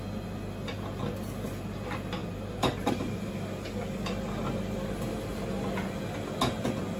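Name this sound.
juice press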